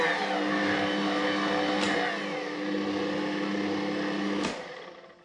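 Bosch electric mixer motor driving its kneading hooks through cake batter, dropping in pitch as it is switched down a speed at the start. It runs steady, with a click about two seconds in, then is switched off with a click about four and a half seconds in and winds down.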